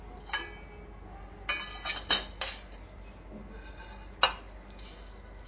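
A non-stick kadhai and a wooden spatula clink and knock against a steel plate as dry-roasted desiccated coconut is scraped out of the pan. The clinks come in a few separate groups, some with a short metallic ring, and the sharpest knock comes about four and a half seconds in.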